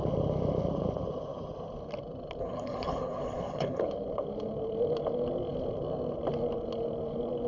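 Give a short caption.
Bicycle riding noise picked up by a bike-mounted camera: tyres rolling on a paved path with wind on the microphone, the hum rising and falling with speed. A few sharp clicks from bumps or the bike's parts.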